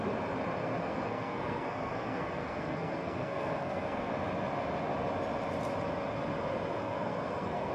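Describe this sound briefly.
Radio-controlled model trucks running: a steady, unbroken whine of small electric motors and gearboxes over a haze of noise.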